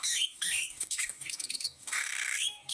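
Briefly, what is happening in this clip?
Javan myna (jalak kebo) giving harsh squawks and rapid chattering calls with short whistles.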